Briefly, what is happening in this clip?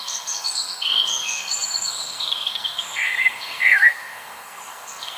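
Songbirds chirping and singing, many short, overlapping calls and trills.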